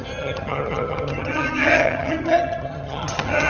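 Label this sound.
crowd shouting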